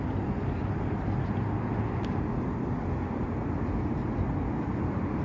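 Steady road traffic noise from a freeway, an even rumble and hiss of passing vehicles.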